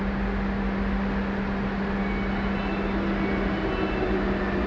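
Steady hum of a Keikyu electric train standing at an underground station platform: a constant low tone over an even rush of noise.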